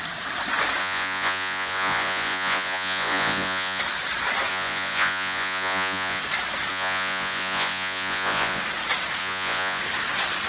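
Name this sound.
swimming splashes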